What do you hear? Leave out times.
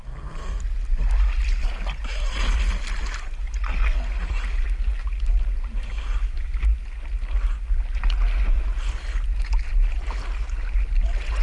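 Creek water sloshing and lapping close to the microphone.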